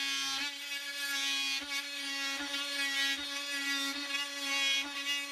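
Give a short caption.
Rockwell Sonicrafter oscillating multi-tool running and cutting through the dash plastic: a steady high whine that rises to full speed in the first moment. A few brief knocks come through it as the blade works the cut.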